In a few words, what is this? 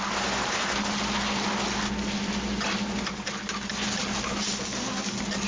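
griddle sizzle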